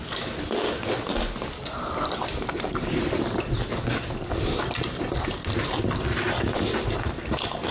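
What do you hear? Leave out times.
Close-up eating sounds of two people eating rice and beef sambal by hand: chewing, with a dense run of small wet clicks and smacks from mouths and fingers.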